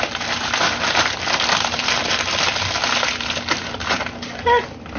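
Plastic packaging crinkling and rustling as it is handled, a dense crackle that thins out about four seconds in.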